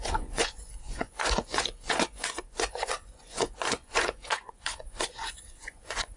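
A deck of tarot cards being shuffled by hand: a quick run of sharp, irregular card snaps, about two or three a second.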